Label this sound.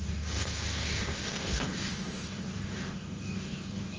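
loader engine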